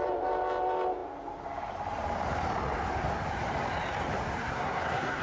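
Amtrak train's horn sounds one blast of about a second, a chord of several tones. The train then passes at speed, a loud rushing of wheels on rail that builds and holds.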